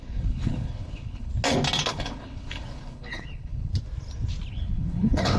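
Two sharp clunks about four seconds apart over a steady low rumble, from the road barrier and STOP sign of a canal swing bridge being handled as the bridge is worked by hand.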